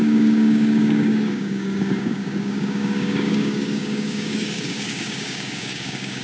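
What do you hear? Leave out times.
Jet boat's engine running steady and high after speeding up.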